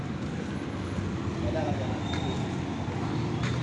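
Street ambience of road traffic: a steady rumble of engines with a low hum, and faint voices in the background about halfway through.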